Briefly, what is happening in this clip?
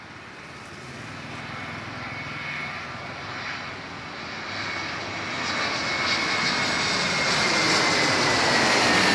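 Twin-engine jet airliners on landing approach passing low overhead.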